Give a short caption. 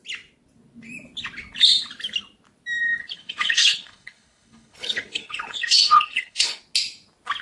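Pet budgerigars chirping and chattering in short, irregular high-pitched bursts.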